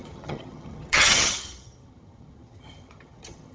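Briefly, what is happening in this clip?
Tools at work on the front brake caliper bracket bolts.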